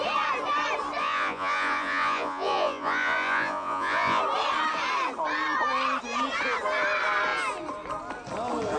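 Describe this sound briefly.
A group of young children shouting and cheering together as a team, many high voices overlapping.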